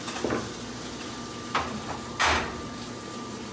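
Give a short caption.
Steady sizzling hiss of food frying in a pan on a gas stove.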